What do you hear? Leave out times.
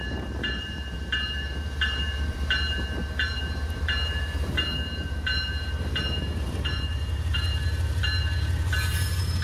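CSX GE ES44AC diesel locomotive running as it rolls past.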